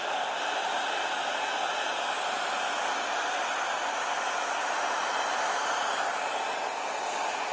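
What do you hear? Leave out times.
Electric hot-air blower running steadily, heating a leather glove so the Sno-Seal wax melts into it.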